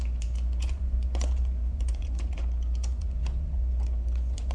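A scatter of light, irregular clicks and taps over a steady low hum.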